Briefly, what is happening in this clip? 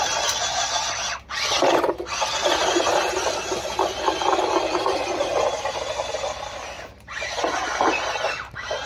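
Whirring of a toy RC stunt car's small electric motors and plastic gearboxes, working under the load of towing a toy dump truck. The whirr stops and starts again several times.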